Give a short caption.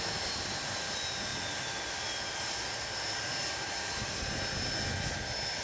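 Rolls-Royce Spey turbofan engines of a Hawker Siddeley Nimrod running steadily on the ground: a loud jet rush with high, steady whining tones.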